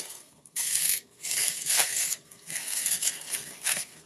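Plastic bag of turkey wings crinkling and rustling in irregular bursts as it is handled and pulled at to get it open.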